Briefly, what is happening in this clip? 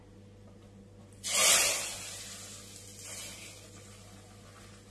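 A spatula scraping and clinking in a steel pan of hot tempering: dried red chillies, onion and mustard seeds in oil.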